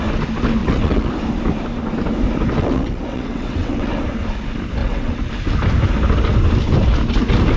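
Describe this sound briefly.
2021 Trek Slash 7 full-suspension mountain bike riding down a dirt flow trail: steady tyre rumble over the dirt with frequent irregular rattles and clattering knocks from the bike.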